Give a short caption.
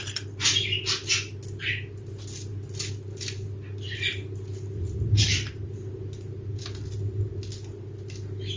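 A metal spoon scooping a dry spice mix from a small glass bowl and scattering it over tomato halves and onion slices on a paper-lined tray: irregular short scratchy scrapes and taps, over a steady low hum.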